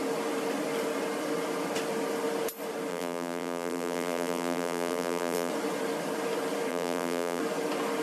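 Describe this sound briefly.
Steady whirring hum of running woodworking machinery, idling rather than cutting, with one strong steady mid-pitched tone.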